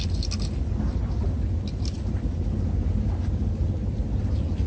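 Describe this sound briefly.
Steady low rumble of wind on the microphone in the open air, with a few faint clicks scattered through.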